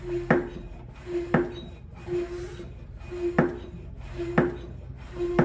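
Harbor Freight hand-pump fluid extractor being pumped about once a second, each stroke a short squeak followed by a click, drawing engine oil up through the dipstick tube.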